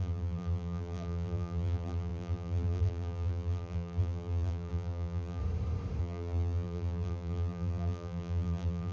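Cabin noise of a Bombardier CRJ900 taxiing: a steady low rumble with the constant hum of its rear-mounted GE CF34 turbofans at taxi power.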